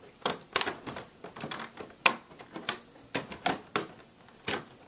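Plastic laptop screen bezel clicking as it is pressed back onto the lid and its clips snap into place: about a dozen sharp, irregular clicks.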